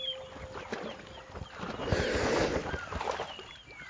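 Water splashing and wings flapping as black vultures scramble on a floating caiman carcass, with the loudest burst of splashing about two seconds in. Small birds chirp in the background.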